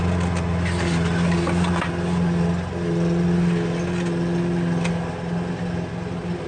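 Scissors snipping around the edge of cardstock: a few faint snips, with one sharper click about two seconds in, over a steady low hum.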